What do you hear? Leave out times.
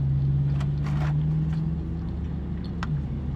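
Steady low hum of a parked car idling, heard from inside the cabin, with scattered crinkles and clicks of an aluminium foil takeout tray being handled.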